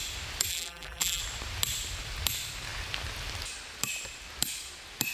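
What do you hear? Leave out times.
Metal tent stakes being hammered into the ground.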